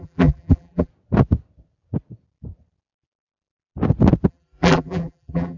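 Phone microphone handling noise: irregular muffled bumps and rubs as the phone is moved about, a quick run of them at first, then a pause, then another cluster.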